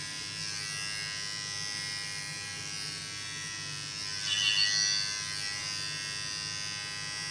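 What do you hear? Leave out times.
Electric pet hair clippers buzzing faintly and steadily as they shave a Persian cat's long fur.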